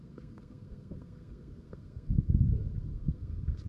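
Low, irregular rumbling on a handheld camera's microphone, heavy for about a second and a half past the middle over faint background noise. It cuts off abruptly just before the end.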